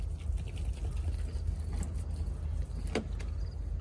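Charcoal briquettes soaked in lighter fluid burning with an open flame, a steady low rumble, with a sharp click about three seconds in.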